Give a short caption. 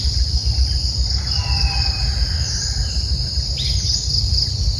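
Insects droning steadily with a high, rapid pulsing.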